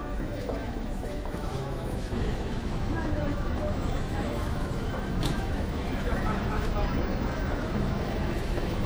Customers and employees of department store De Bijenkorf.
Recorded as part of The Hague Sound City for State-X/Newforms 2010.
The Hague, The Netherlands